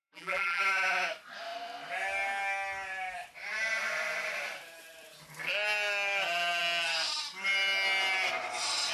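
A run of about six bleat-like calls, each about a second long and wavering in pitch, ending in a sudden louder cry near the end.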